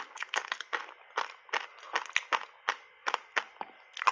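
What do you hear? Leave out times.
Close-miked crunching of refrozen ice coated in matcha powder being chewed.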